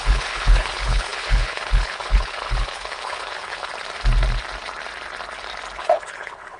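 Water from a hose hissing and sizzling into steam on a preheated Skottle pan, the hiss slowly dying away as the pan cools. Under it, a low thumping about two or three times a second for the first three seconds, and once more about four seconds in.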